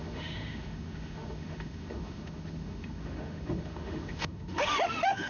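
Steady low wind and water noise around a drifting boat on open water. After an abrupt cut about four and a half seconds in, a loud quick run of short high-pitched cries follows, about five a second.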